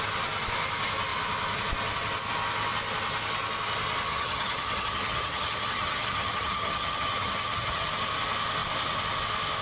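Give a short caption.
A large band sawmill running with a steady machine whine while the log carriage feeds a dry teak log toward the blade.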